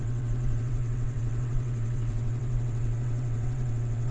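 Steady low electrical mains hum, unchanging throughout.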